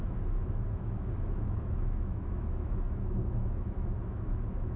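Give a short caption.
Steady low rumble of road, tyre and engine noise inside the cabin of a Perodua Alza MPV cruising at highway speed, even throughout with no distinct events.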